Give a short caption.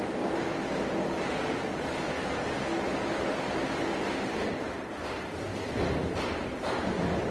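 CNC sheet-steel cutting machine running, a loud steady hiss with short swells and dips.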